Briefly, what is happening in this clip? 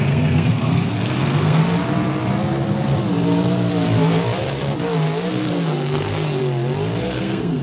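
Modified mud racing truck engines running hard at high revs.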